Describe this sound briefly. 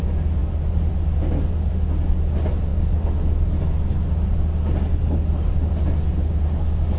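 A Kyoto Tango Railway KTR700 diesel railcar running, heard from inside the cabin. It makes a steady low drone with wheel-and-rail rumble and scattered clicks.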